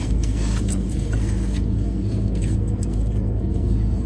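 Steady low hum of a car running while parked, heard inside the cabin, with a few faint clicks of food wrappers and eating.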